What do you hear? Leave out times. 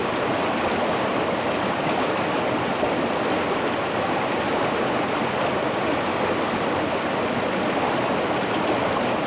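A rocky mountain stream rushing over boulders and small cascades, a steady, even rush of water.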